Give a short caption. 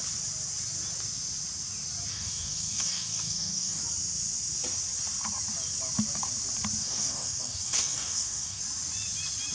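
Steady high-pitched drone of an insect chorus, with a few sharp clicks.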